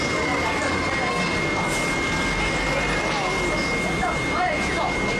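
Busy street-market ambience: scattered distant voices of vendors and shoppers over a low vehicle rumble, with a thin steady high-pitched tone.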